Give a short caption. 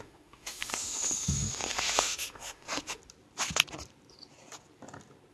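Handling noise from plastic action figures being moved and set down on a wooden table.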